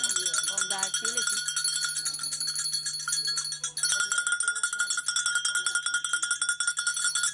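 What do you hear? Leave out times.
A metal bell struck or shaken very rapidly and without a break, ringing at a few steady pitches.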